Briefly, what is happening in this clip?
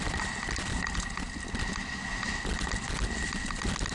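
Mountain bike rolling fast down a loose, rocky trail, its frame and wheels rattling with irregular clusters of sharp clicks and knocks as it hits stones, over a low rumble of tyres on gravel.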